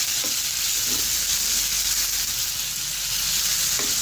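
Marinated chicken pieces sizzling steadily in hot oil in a frying pan, with a few faint scrapes of a spoon stirring them.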